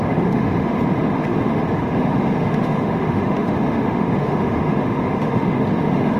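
Portable gas canister stove burning steadily under a small cooking pot: an even, unbroken rushing hiss.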